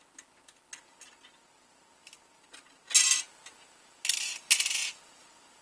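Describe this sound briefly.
Hands handling a square ceiling-light cover on a workbench: faint scattered clicks and taps.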